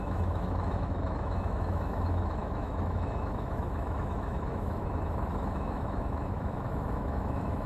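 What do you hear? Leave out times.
Scania 113's 11-litre straight-six diesel running at low revs as the truck reverses slowly.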